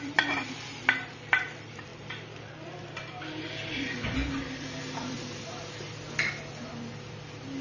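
Kitchen utensils clinking against cookware: a quick run of ringing clinks at the start and two more near the end, over a low sizzle of frying oil.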